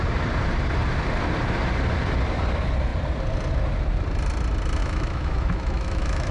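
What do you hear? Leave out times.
Semi-truck diesel engine running at low revs during slow reversing, heard from inside the cab as a steady low rumble, with a few faint clicks.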